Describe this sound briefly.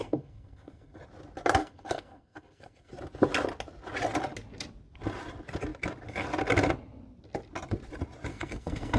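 A cardboard model-kit box being opened and red plastic figure sprues taken out and handled: irregular clicks, scrapes and rustling of card and plastic.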